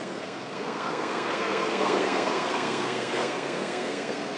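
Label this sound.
ambient noise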